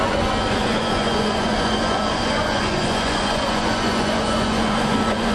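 Steady drone of a cruise ship's ventilation and machinery: a constant low hum with an even rushing noise over it, unchanging throughout.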